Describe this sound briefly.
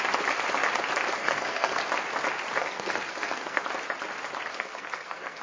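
Audience applauding, many hands clapping in a dense patter that steadily fades away.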